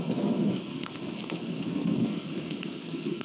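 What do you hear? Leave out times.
Thunder rumbling over steady rain.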